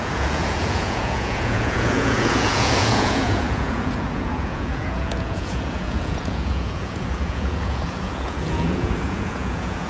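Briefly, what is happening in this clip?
Road traffic: cars passing close by one after another in a steady rumble.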